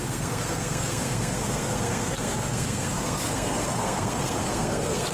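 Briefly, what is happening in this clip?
Steady outdoor background noise.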